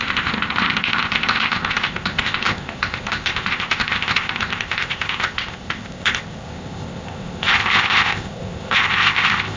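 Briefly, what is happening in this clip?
Typing on a custom KBD8x MKII mechanical keyboard with a polycarbonate plate, lubed Gazzew Boba LT linear switches and PBT keycaps: a fast stream of deep, thocky key strikes.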